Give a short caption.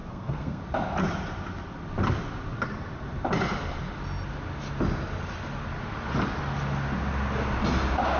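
Motorised sectional garage door opening.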